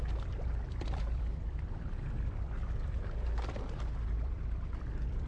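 Steady low wind rumble buffeting the microphone on a small fishing boat at sea, with a few brief splashes of water slapping against the hull.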